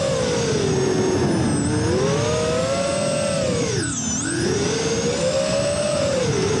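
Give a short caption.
Electric motors and propellers of a small multirotor drone, heard from its onboard camera, whining at a pitch that rises and falls with the throttle.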